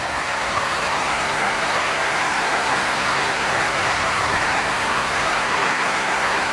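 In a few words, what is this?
applause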